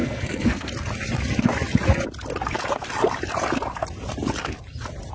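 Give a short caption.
Catfish thrashing in shallow muddy water, irregular splashing and sloshing.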